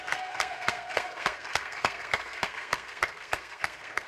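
An audience applauding, with one clapper close to the microphone clapping steadily about three times a second above the rest.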